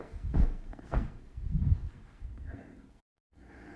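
A few soft, low thumps, as of footsteps or handling in a small room, then a moment of dead silence at an edit cut near the end.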